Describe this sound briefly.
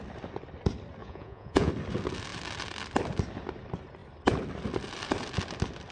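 Aerial fireworks going off overhead.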